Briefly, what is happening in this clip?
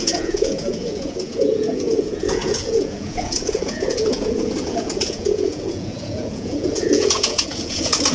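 Sialkoti pigeons cooing again and again in low, throaty phrases, with a few short bursts of rapid clicking or rustling in between.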